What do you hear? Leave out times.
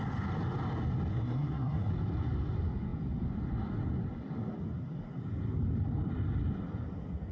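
Jet engines of an American Airlines airliner at takeoff thrust as it lifts off and climbs away: a loud, rough rumble.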